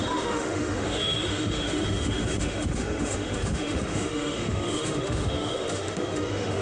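Metal spoon scraping and gouging a block of ice in repeated rough strokes, over a steady low hum. A sharp knock near the end.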